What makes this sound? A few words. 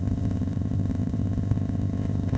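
motorcycle engine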